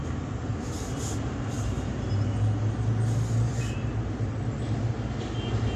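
Steady low hum with a faint hiss, and a few short scratches of a pencil drawing on paper, about a second in and again around three seconds in.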